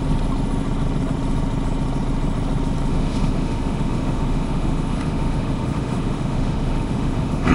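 A small boat's motor running steadily at low speed with a constant hum as the boat eases along through the water. A short burst of noise comes near the end.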